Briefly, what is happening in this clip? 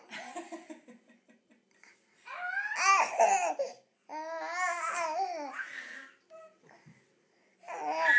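Baby laughing in about four short bursts, with babbling between.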